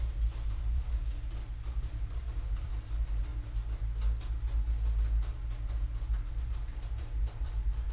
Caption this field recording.
some rain drain well with small hole, little microphones inside